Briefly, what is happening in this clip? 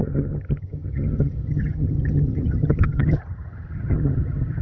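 Muffled underwater sloshing and knocking picked up by a GoPro held under water among crowding trout, the fish bumping against the camera.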